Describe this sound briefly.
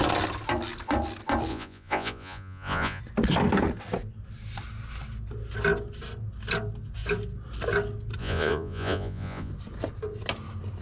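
Ratchet wrench clicking in quick, irregular runs while loosening the oil filter, over a steady low hum.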